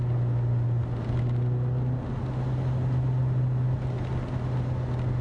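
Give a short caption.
A 2010 Mazda 3 with a Corksport dual aftermarket exhaust, heard from inside the cabin while cruising: a steady low exhaust drone over road noise.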